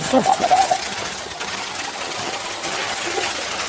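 Ground fountain firework spraying sparks with a steady hiss and crackle.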